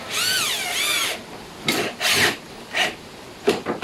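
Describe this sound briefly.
Cordless drill driving screws into a metal drawer-slide runner.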